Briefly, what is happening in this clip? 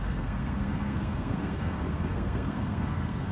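TriMet WES diesel multiple-unit commuter train pulling away, a steady low rumble of its engine and wheels.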